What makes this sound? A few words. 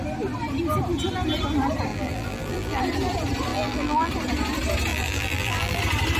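bus engine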